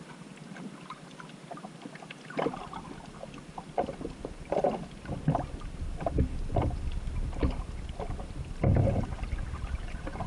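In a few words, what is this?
water splashing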